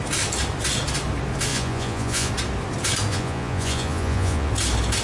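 Plastic bowstring serving jig being flicked round and round the string as serving thread winds on, giving light, irregular clicks and ticks about one or two a second.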